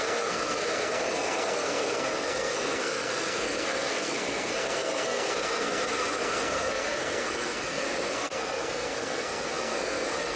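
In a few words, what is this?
hair dryer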